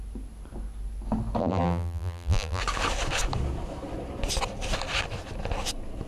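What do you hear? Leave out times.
Samsung WF9700N3W front-loading washing machine on a wool wash.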